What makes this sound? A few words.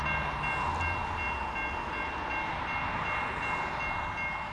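train horn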